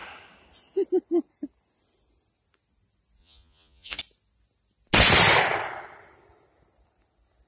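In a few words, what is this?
revolver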